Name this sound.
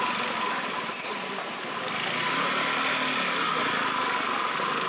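vehicle engine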